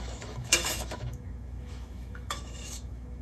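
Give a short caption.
Plastic cups and a utensil being handled on a ceramic plate.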